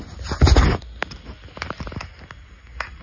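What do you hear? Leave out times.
Handling noise as plush toys and the phone are moved.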